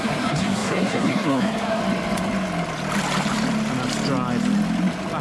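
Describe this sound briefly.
Johnson 4 hp Seahorse two-stroke outboard running in a water test tank, its propeller churning the water, freshly fitted with a new water pump impeller and running nicely.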